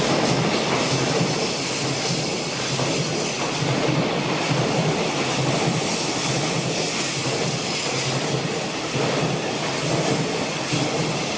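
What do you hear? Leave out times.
Long freight train of container wagons rolling past close by, a continuous loud clatter of wheels on rails.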